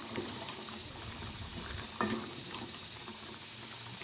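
Thin curry boiling in a pot: a steady hiss of bubbling and steam, with faint scattered ticks.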